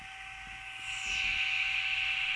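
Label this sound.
fan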